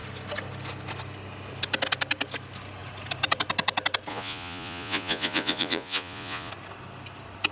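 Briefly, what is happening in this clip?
Chisel being driven into a white oak log to dig out embedded metal.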